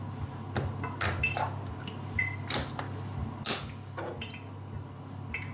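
Light clicks and clinks of small glassware, a glass dropper bottle and a shot glass, handled and set down on a stainless steel sink, with one sharper knock just past the middle. A low steady hum runs underneath.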